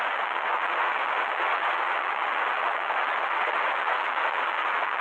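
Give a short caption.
Steady rush of a mountain stream spilling over a small cascade of rocks.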